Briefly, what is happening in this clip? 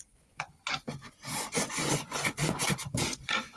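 Cardboard box being opened by hand: packing tape pulled and cardboard flaps rubbing and scraping, in a run of short irregular scratches.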